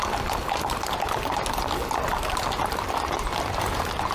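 Hooves of several horses walking on asphalt road, an irregular, overlapping clip-clop of many sharp hoof strikes.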